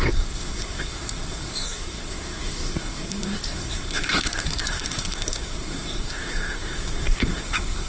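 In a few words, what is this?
water splashing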